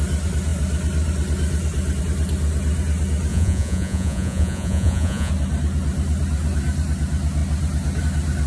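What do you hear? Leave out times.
Harley-Davidson Low Rider S's Milwaukee-Eight 114 V-twin running at a steady idle, a low, even pulsing note that holds without revving.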